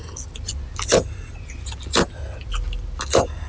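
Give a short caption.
Foaming slime being stretched off a table and pressed by hand, making sticky clicks and snaps.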